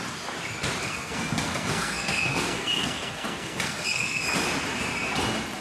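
Steady din of a busy fight-training gym, with repeated knocks of gloves striking pads and a few short high squeaks.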